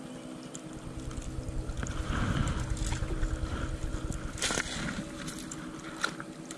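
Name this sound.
waves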